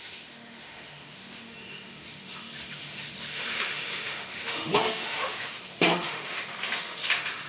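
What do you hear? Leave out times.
Water splashing and sloshing as stand-fan parts are washed, with scattered small knocks and clatters.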